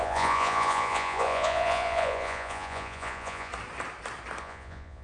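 Small audience clapping, with a few rising-and-falling whoops near the start; the clapping fades away toward the end.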